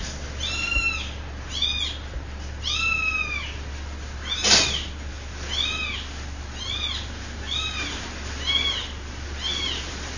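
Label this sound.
kitten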